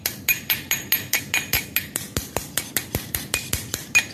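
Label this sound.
fuel injector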